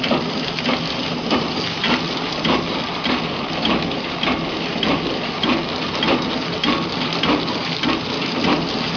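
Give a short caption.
Horizontal flow-wrap (pillow-pack) packaging machine running.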